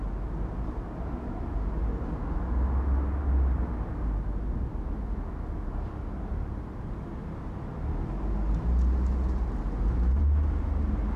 Lithuania, Vilnius, cityscape
a cityscape as heard from the pile of fallen autumn's leaves
Vilnius district municipality, Lithuania